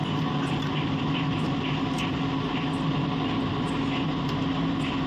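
Wet hands squeezing and patting banana-flower vada dough in a steel bowl, with a few soft, scattered clicks over a steady low background hum.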